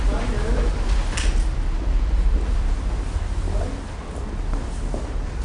stuttgart, dorotheenstraße, unter arkaden
gang unter den arkaden der alten markthalle, schritte, verkehr
soundmap d: social ambiences/ listen to the people - in & outdoor nearfield recordings